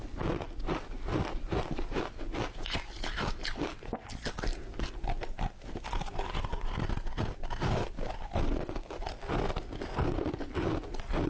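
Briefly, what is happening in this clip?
Matcha-dusted shaved ice crunching loudly as it is bitten and chewed, a dense run of rapid crackling crunches that hardly lets up.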